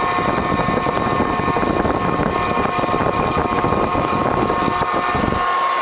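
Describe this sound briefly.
Circa-1963 Powermatic Model 10 hollow-chisel mortiser, run off a phase converter, cutting a quarter-inch mortise in wood.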